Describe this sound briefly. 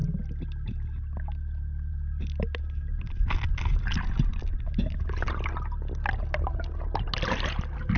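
Water gurgling and sloshing heard through an underwater camera, with scattered clicks and knocks over a steady low hum.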